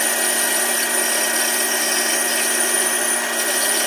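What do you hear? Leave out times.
Rikon 3061 benchtop bandsaw running steadily while resawing a cedar block into a thick veneer: an even motor and blade hum with a faint high whine.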